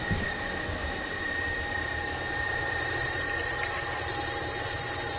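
Steady machine hum with a constant thin high-pitched whine, like an electric motor running.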